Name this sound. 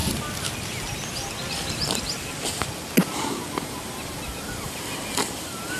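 birds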